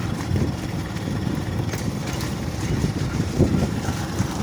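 A motor vehicle's engine running steadily while driving along a rough gravel road, a low rumble with a few brief knocks from the road surface.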